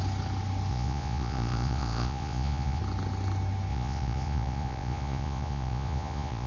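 A cat purring steadily right against the microphone: a continuous low rumble.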